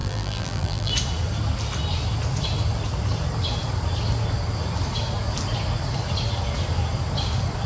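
Outdoor ambience: short high chirps repeat about once a second over a steady low rumble.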